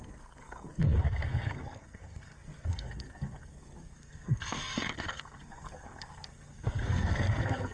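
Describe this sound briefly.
Scuba diver breathing underwater through a regulator: a short hiss on each inhale.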